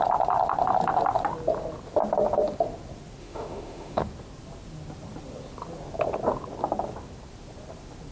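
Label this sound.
dice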